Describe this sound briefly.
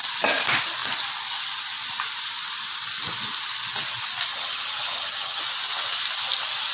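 Gram-flour-coated okra strips deep-frying in hot oil in a pan.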